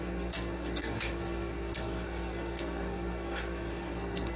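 Light clicks and taps of makeup cases and items being handled, about seven irregular ones, the sharpest three in the first second and a half, over a steady low hum.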